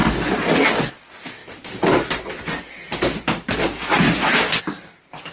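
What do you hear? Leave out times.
Scuffling and soft thumps of a children's play boxing bout with plush boxing gloves, in uneven bursts with pauses between them.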